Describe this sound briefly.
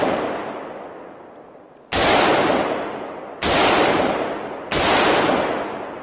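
AR-15 rifle fired semi-automatically.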